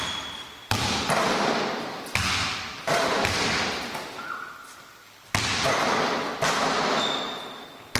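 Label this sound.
basketball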